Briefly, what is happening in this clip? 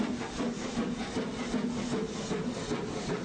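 BR Standard Class 4MT two-cylinder 4-6-0 steam locomotive working a train at slow speed.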